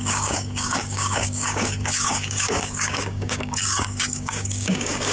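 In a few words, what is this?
ice eating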